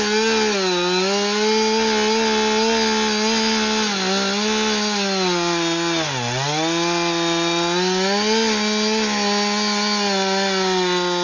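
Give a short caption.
Husqvarna 359 two-stroke chainsaw at full throttle cutting through a log.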